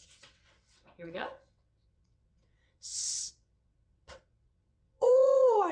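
A woman's voice sounding out a word one sound at a time: a short voiced sound, a drawn-out hissed 's', a brief click, then a loud long 'oi' that rises and falls in pitch near the end, as the word 'spoil' is blended.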